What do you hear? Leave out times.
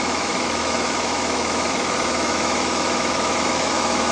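Honda EU7000iS fuel-injected inverter generator running steadily in economy mode, a continuous engine hum.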